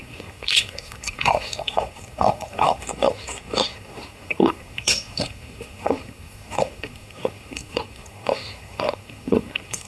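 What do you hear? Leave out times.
Close-miked eating of wet clay paste: irregular sharp crunches, clicks and wet smacks of chewing, coming in clusters with short pauses.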